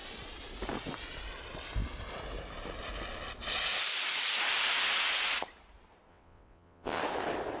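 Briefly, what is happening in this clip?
Green Hawk firework rocket.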